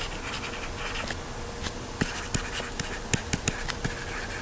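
Stylus writing on a tablet screen: light scratching broken by a scatter of sharp taps as the pen tip strikes the glass.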